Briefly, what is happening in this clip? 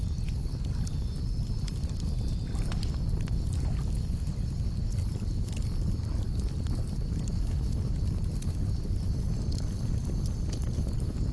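Wood campfire burning with a low steady rumble and scattered sharp crackles and pops.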